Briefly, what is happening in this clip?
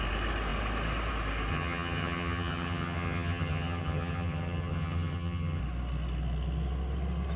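Fendt 920 Vario TMS tractor's MAN six-cylinder diesel working under load, a steady deep drone with a brief rising whistle just after it starts.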